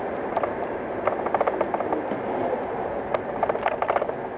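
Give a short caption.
Cab noise of a 1987 Ford Ranger pickup driving at road speed, its 2.9-litre Cologne V6 running under a steady rumble of road and wind noise, with frequent rattles and knocks from the truck.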